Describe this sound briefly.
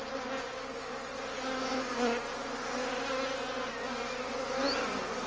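A honeybee swarm buzzing as a steady, many-pitched hum.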